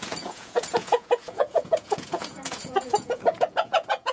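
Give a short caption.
A chicken clucking.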